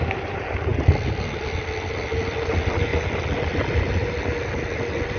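Mountain bike rolling fast down a paved road: tyre noise on the tarmac and wind rumble on the camera microphone, with a steady hum running through it and a single bump about a second in.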